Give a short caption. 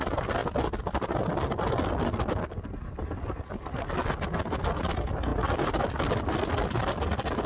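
Speedboat's engine running at speed, with wind buffeting the microphone and water rushing past the hull.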